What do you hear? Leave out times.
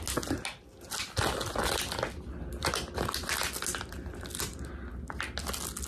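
A foil-and-plastic toy surprise packet crinkling in irregular crackly bursts as hands strain to pull it open; it is too tough to tear.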